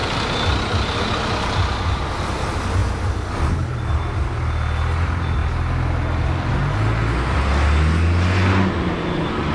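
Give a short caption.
Road traffic passing close by: engines of cars, motorbikes and a bus running.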